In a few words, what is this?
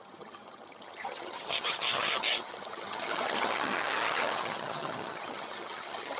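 ocean waves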